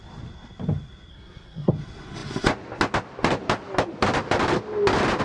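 Firework going off inside a closed pickup truck cab: after two dull thumps, a hissing spray of sparks starts about two seconds in, broken by a rapid string of sharp cracks and bangs.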